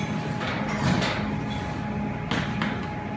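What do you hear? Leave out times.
Light knocks and clicks of sliced nori roll pieces being handled and set on a plate on a wooden counter, over a steady room hum.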